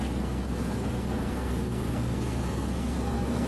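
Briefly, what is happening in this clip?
GE 70-ton diesel-electric switcher locomotive heard from inside its cab while rolling along the track: a steady diesel engine drone mixed with wheel-on-rail noise, with a few faint clicks.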